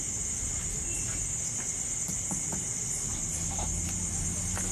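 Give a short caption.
Crickets chirring in a steady, high-pitched drone, with a few faint clicks and taps over it.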